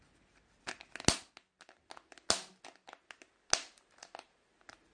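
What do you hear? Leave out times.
Kinder Joy egg's plastic-film wrapper crinkling and crackling under the fingers as it is handled and picked at. It starts as scattered crackles and sharp clicks.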